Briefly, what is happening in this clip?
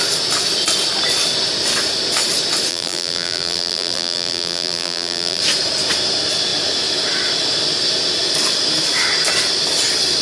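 Steady hiss of a small portable gas burner under a pan, with light scraping and scattered small clicks of a wooden spatula stirring coriander seeds dry-roasting in a nonstick pan.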